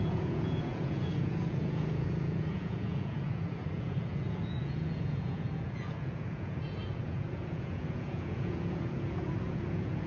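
Steady low rumble of outdoor street ambience, traffic-like, with faint voices in the background.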